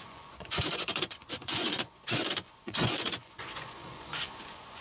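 Pine slats sliding and rubbing against each other and the wooden frame: four short scratchy strokes, each about half a second long.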